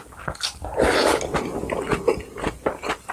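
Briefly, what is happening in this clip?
Close-miked eating of janchi guksu (Korean noodle soup): constant wet chewing and mouth clicks, broken by several louder slurps of noodles.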